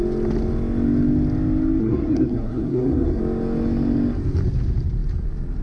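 Lexus LC500's 5.0-litre naturally aspirated V8 accelerating hard, heard from inside the cabin. The revs climb, fall at an upshift of the 10-speed automatic about two and a half seconds in, climb again, and die away as the throttle eases about a second and a half before the end, over steady tyre and road noise.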